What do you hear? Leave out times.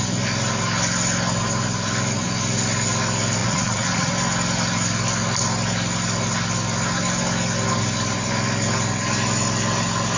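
A steady mechanical hum, like a motor running without change.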